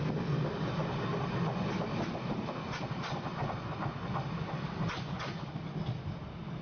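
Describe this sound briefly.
CP 1400 class diesel locomotive, with its English Electric 8SVT engine, running steadily as it pulls a train of coaches away, the wheels clicking over rail joints and pointwork.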